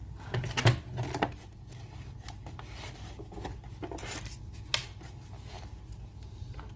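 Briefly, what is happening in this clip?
A paper instant-noodle cup is handled.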